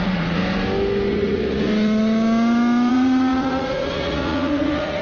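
BMW S1000RR inline-four engine, breathing through an Akrapovič slip-on silencer and heard from on board, pulling hard with its note climbing steadily as the bike accelerates. Heavy wind rush runs underneath.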